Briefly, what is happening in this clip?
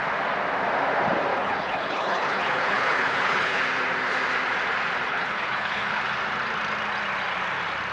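Road traffic on a two-lane road: a tractor backhoe and cars driving off, with steady tyre and engine noise.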